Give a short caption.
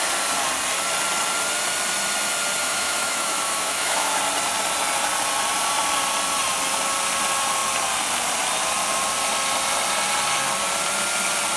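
Makita UC4041A corded electric chainsaw cutting through a thick log, its motor whine steady with slight sags as the chain bites into the wood.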